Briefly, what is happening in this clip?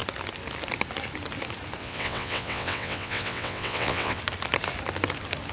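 Steady rain falling, with a dense patter of drops.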